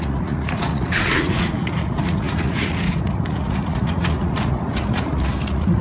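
Cats crunching dry kibble off a tiled floor: many short irregular clicks and crackles, over a low steady background rumble.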